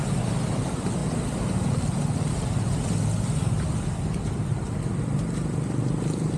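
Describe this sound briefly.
A vehicle's engine running steadily as it drives through shallow floodwater, with the steady swish of water under the wheels.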